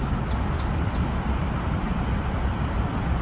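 Steady outdoor rumble, heaviest in the bass, with a few faint high ticks now and then.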